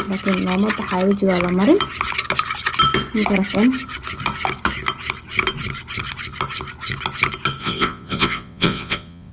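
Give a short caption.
A metal spoon stirs and scrapes a thick paste in a glass bowl, with rapid clinks of the spoon against the glass.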